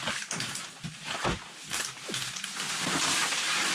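Gear being handled on a bench: a few scattered knocks and clunks, the loudest about one and a half seconds in, then a longer stretch of rustling from a little under three seconds in.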